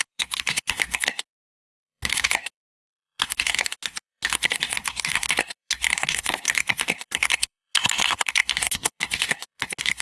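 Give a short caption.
Typing on a computer keyboard: fast runs of key clicks broken by short pauses.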